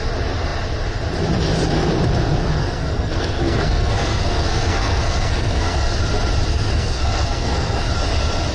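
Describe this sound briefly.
Running noise inside a Keihin-Tohoku–Negishi Line electric commuter train.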